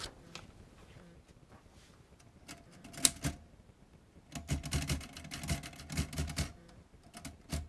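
Royal manual typewriter clacking as its keys are struck: a few scattered strikes, one loud strike about three seconds in, then a quick run of keystrokes lasting about two seconds, and a few last strikes before it stops.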